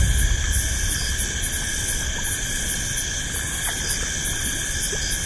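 Dusk chorus of crickets and other insects: several steady high trills layered together, with a sharper pulsing chirp about three times a second on top.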